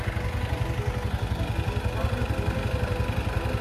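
Motorcycle engine running at low speed, a steady low pulse of firing strokes.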